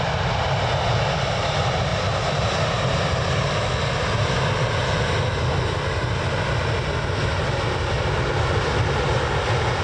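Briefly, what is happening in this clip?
Jet airliner's engines running loud and steady, with heavy low rumble and tones that slowly fall in pitch as the aircraft passes.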